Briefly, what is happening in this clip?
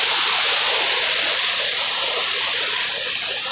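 Swollen, muddy creek in flood rushing fast over rocks and through submerged brush, a steady churning rush of water.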